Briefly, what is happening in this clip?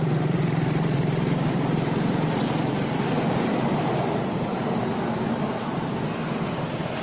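A motor vehicle passing at a distance.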